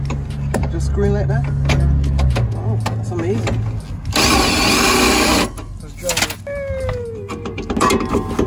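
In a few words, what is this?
impact wrench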